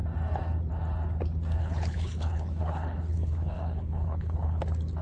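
Boat engine running with a steady low drone, with water sloshing and pouring in repeated splashes.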